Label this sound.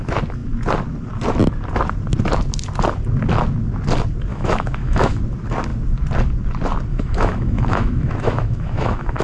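footsteps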